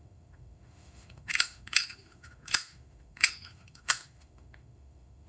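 Copper-cased Zippo lighter's hinged lid being flicked open and snapped shut repeatedly: five sharp metallic clicks, the first about one and a half seconds in, then roughly two-thirds of a second apart.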